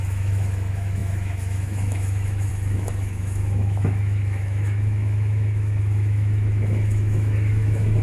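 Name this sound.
UTV engine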